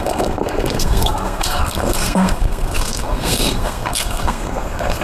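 Close-miked eating sounds: sips through a straw with mouth clicks and smacks, then a sesame-topped pan-fried flatbread torn apart by hand with a short crisp tearing noise partway through.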